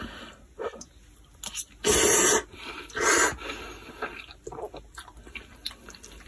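A person eating a mouthful of spaghetti carbonara close to the microphone: quiet chewing and mouth sounds, with two loud, airy bursts of about half a second each near the middle.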